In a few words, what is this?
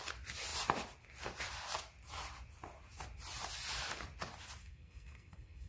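fabric rustling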